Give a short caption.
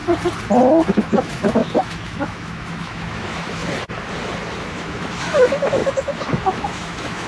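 A flock of feeding chickens clucking in short, irregular bursts.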